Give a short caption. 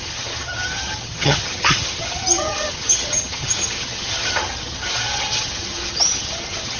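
Animal calls.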